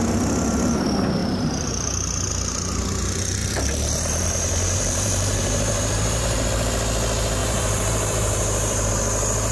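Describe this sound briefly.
Diesel engines of a JCB 3DX backhoe loader and a Landini DT85 4WD tractor running steadily under load as the loader tows the mud-stuck tractor on a strap, with a high thin whine held throughout.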